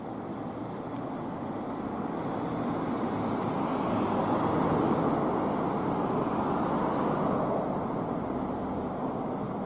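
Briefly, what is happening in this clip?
Road traffic noise.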